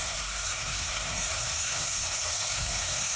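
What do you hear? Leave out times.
Mutton pieces frying in oil in a nonstick pot on a low gas flame.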